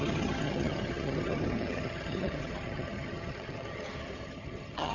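Motorcycle engine idling, growing fainter. A single sharp click about five seconds in.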